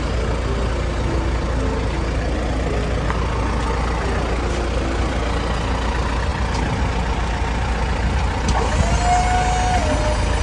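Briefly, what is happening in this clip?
Flatbed tow truck's engine idling.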